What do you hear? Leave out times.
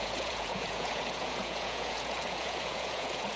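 Small winter creek flowing over and around rocks: a steady, continuous rush of running water.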